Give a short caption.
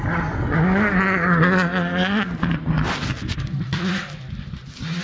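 Rally car coming up a gravel stage and passing close by.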